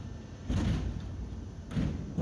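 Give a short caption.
Antonov An-124-100 landing gear being cycled on jacks.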